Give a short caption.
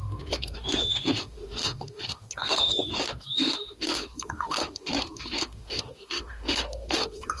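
A person chewing hard, crunchy chunks close to the microphone.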